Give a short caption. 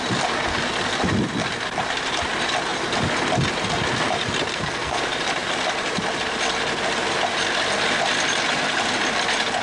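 Horse-drawn carriage on a paved road: hooves and iron-shod wheels clattering in many small clicks over a steady hiss.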